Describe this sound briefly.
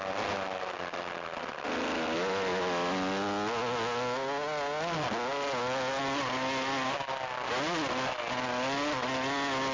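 Motocross dirt bike engine heard from an onboard camera, its pitch climbing and falling as it is ridden hard through the gears, with the throttle shut off briefly a few times, over a constant rushing hiss.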